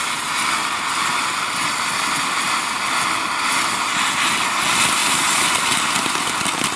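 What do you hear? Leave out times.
Magic Fountain ground firework fountain burning: a steady loud hiss of spraying sparks with crackling all through it.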